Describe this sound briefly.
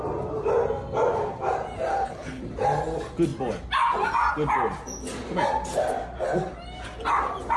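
Dogs in shelter kennels barking and yipping, with indistinct voices in the background.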